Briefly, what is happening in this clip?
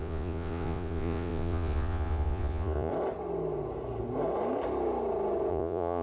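The Ferrari-built 3.8-litre twin-turbo V8 of a 2020 Maserati Quattroporte GTS, heard at the exhaust, running with a deep steady rumble.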